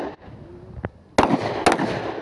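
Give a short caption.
Pistol shots on a firing range.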